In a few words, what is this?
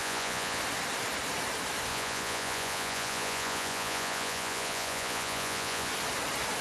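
water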